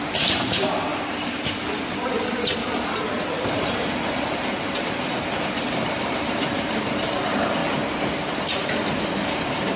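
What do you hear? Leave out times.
Automatic oil-filling line running: a chain conveyor carrying metal oil tins, with a steady mechanical hum and rattle.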